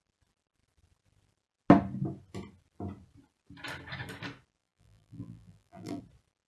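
Plastic K'nex rods and connectors knocking and clicking against each other and the wooden table while being handled. A sharp knock about one and a half seconds in is the loudest, followed by a string of shorter clicks and rattles.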